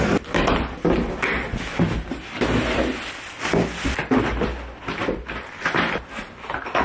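An office chair being unpacked from its cardboard box: scissors cutting and scraping the box, the cardboard and plastic wrapping rustling, and irregular knocks and clacks as the plastic chair parts are handled.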